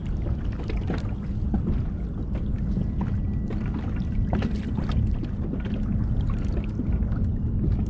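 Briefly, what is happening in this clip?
Steady low rumble of water and wind around a fishing kayak, with many scattered light clicks and knocks and a faint steady hum underneath.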